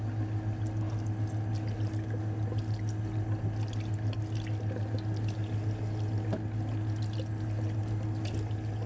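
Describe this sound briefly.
Tap water running into a stainless steel sink while an espresso machine's metal shower screen is scrubbed under the stream, with a couple of sharp metal clinks. A steady low hum runs underneath.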